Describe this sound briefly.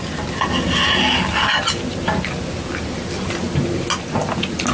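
Metal knife and fork clicking and scraping on a plate while cutting food, mixed with close-up chewing and eating sounds.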